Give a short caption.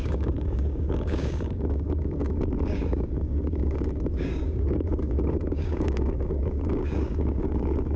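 Wind buffeting the microphone over the rumble and rattle of a bike riding fast along a dirt trail.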